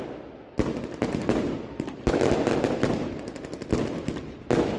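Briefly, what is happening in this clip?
Fireworks going off in a dense barrage: rapid bangs and crackling from aerial shells and rising comets, in clusters with short lulls between them.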